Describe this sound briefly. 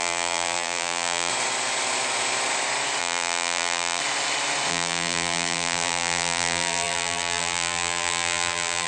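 Propeller motors of a video blimp heard from its onboard camera: a steady mechanical whine whose pitch rises and falls several times as the motors speed up and slow down, over a constant hiss.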